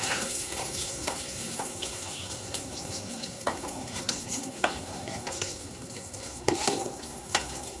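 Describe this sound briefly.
Oil sizzling in an aluminium wok as turmeric-coated boiled eggs fry. Through it, a metal spatula scrapes and clinks against the pan as the eggs are lifted out, many times over.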